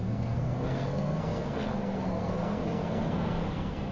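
A Ram pickup truck's engine running and revving as it drives, mixed with the whine of an FPV racing drone's motors, whose pitch rises and falls as the drone chases close behind.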